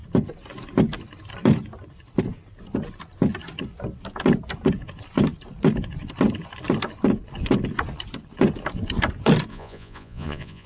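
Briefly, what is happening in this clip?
Wooden canoe being walked by hand overland.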